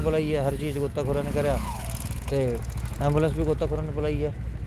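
A man speaking into a microphone in the open, over a steady low rumble.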